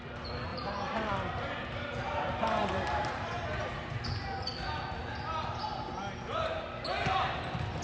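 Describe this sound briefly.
Basketball bouncing on a hardwood gym court amid the talk and shouts of spectators and players, echoing in a large hall, over a steady low hum.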